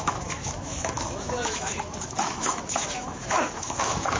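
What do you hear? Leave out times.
One-wall paddleball rally: a ball smacking off paddles and the concrete wall again and again, with shoes scuffing on the court, among people's voices.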